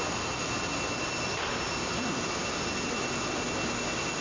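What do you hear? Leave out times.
Steady machine noise from injection moulding machines and their take-out robot, a constant hiss-like noise with a thin high whine through it and a few faint clicks.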